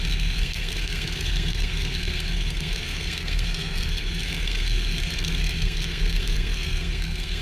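Subaru car driving at a steady speed on a snow-covered road, picked up by a camera mounted outside on the hood: a steady low rumble of engine, tyres and wind, with an even hiss and faint scattered ticks.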